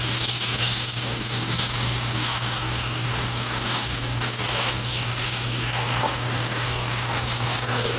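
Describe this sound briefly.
Water spraying from a hand-held shampoo-bowl sprayer onto wet, lathered hair and splashing into the sink, with hands working through the hair.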